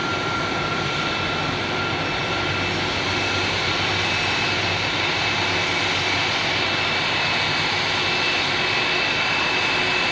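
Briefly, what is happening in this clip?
Boeing 747-400 freighter's four turbofan engines at taxi power: a steady jet roar with a high, even whine.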